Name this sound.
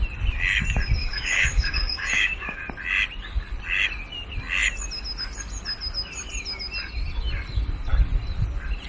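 duck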